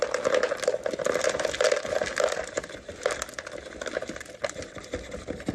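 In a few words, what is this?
chewing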